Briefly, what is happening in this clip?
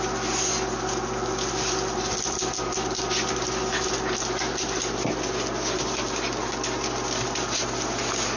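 Five-and-a-half-week-old puppies at play in wood shavings: small puppy whimpers and panting amid constant scratching and rustling of paws in the shavings, with a few louder sharp noises, over a steady hum.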